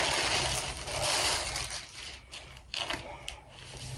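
Rustling and crinkling of record sleeves being handled as an LP is pulled out, loudest a little over a second in, then a few light clicks and taps near the end.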